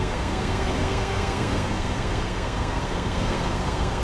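Race car's engine and road noise heard from inside the caged cockpit, running at steady revs on track.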